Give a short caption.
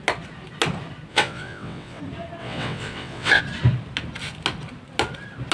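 Knife cutting dhokla into squares in a steel plate, its blade clicking sharply against the metal with each cut: about a dozen irregular clicks.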